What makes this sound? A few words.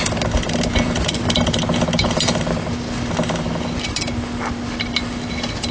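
hand tool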